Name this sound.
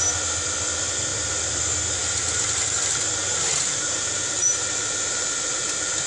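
mechanical hum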